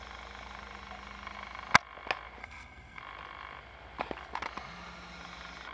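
Sharp metal clicks and taps from hand tools working a screw into the metal handle of a kitchen hatchet clamped in a bench vise. The loudest click comes about one and a half seconds in, and a quick cluster follows a couple of seconds later.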